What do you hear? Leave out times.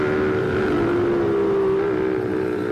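Motorcycle engine running at steady riding revs, heard from the rider's own bike, its pitch swaying gently up and down.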